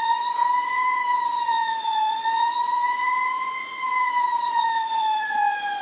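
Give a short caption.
Fire truck siren wailing.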